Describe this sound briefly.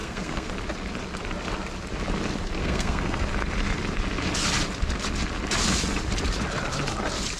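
Mountain bike riding fast down a wet dirt trail, picked up by the rider's GoPro Hero 9: tyres running through mud and standing water as a continuous rushing noise, with several brief louder surges.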